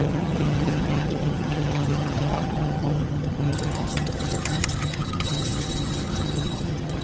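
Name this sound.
engine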